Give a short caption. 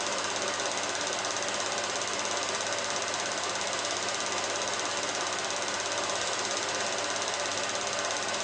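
16mm cine projector running: a steady, even mechanical clatter of the film transport that does not change.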